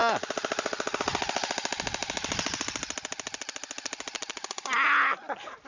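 Airsoft rifle firing one long full-auto burst, a rapid, even stream of shots that stops about four and a half seconds in. A person yells over the first shots, and yells again as the firing ends.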